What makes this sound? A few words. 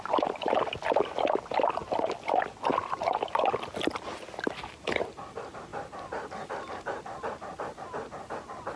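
dog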